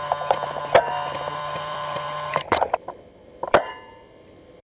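Airsoft sniper rifle shots: a sharp crack about a second in and another near four seconds in, over a steady hum that stops partway through.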